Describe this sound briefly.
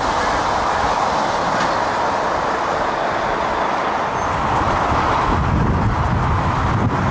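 Road traffic passing close by: a Volvo articulated lorry drives past with steady tyre and engine noise.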